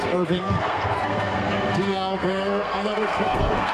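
Basketball game broadcast audio: a ball being dribbled on a hardwood court over steady arena crowd noise, with a commentator's voice in the mix.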